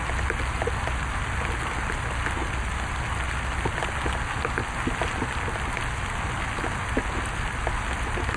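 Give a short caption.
Steady rain falling, with many individual drops pattering and ticking on nearby surfaces and now and then a louder drop standing out.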